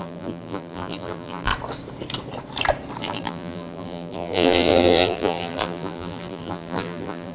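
Close-up eating sounds: moist chewing of cold raw squid mulhoe with many small crunchy clicks, and one loud slurp about four and a half seconds in as a mouthful of squid strands is drawn in.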